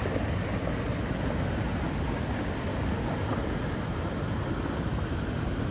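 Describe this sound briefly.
Maggia river rushing through a narrow rock gorge, whitewater pouring over a chute between boulders.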